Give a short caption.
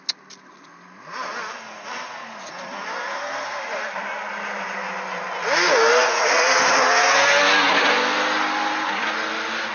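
Yamaha Banshee ATV's two-stroke twin engine approaching under hard throttle.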